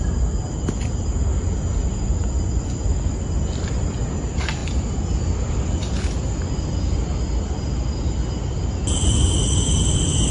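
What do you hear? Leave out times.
Steady high-pitched droning of insects over a low rumble.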